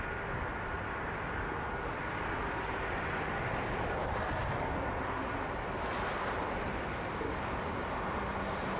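Airbus A220 airliner's turbofan jet engines running at low power as it taxis on the ground, a steady even noise.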